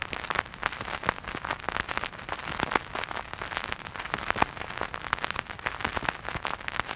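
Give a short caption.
Dense crackling: many small, irregular pops and clicks heard as a continuous crackle.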